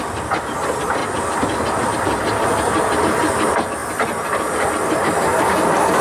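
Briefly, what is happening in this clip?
15-inch gauge steam locomotives working trains. First the River Esk runs past with steam hissing from its cylinder drain cocks and coaches rumbling behind.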